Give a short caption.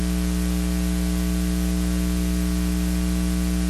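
Steady electrical hum, a stack of even tones, with nothing else.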